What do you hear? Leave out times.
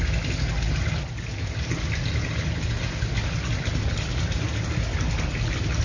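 Steady trickling, water-like background noise over a low rumble.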